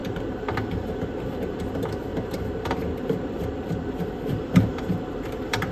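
Hand screwdriver turning out screws in a cassette deck's metal chassis: scattered light clicks and ticks, with a few sharper ones in the second half.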